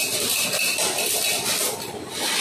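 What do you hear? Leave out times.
A plastic spatula scraping and knocking against a plate and a stainless-steel mixer-grinder jar as sautéed curry leaves are pushed in.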